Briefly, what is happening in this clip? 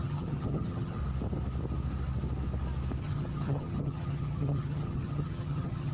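Motorboat engine running steadily as the boat cruises over open water: a constant low drone with a thin steady whine above it.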